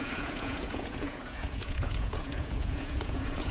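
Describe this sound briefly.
Mountain bike rolling along a dirt singletrack: knobby tyres running over the ground with a faint steady hum, a low rumble, and frequent small ticks and rattles from the bike.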